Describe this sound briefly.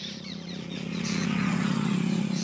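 A pair of black drongos calling back and forth with many short, sharp, high-pitched calls that repeat throughout.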